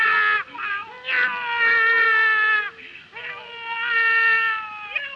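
A man imitating a cat, giving a run of long, drawn-out meowing yowls one after another, each held at a steady pitch and dropping off at its end.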